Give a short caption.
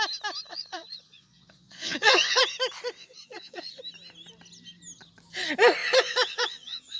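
A man laughing heartily in three long runs of rapid, pulsing ha-ha-ha.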